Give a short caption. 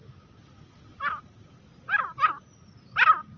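Grey francolin calling.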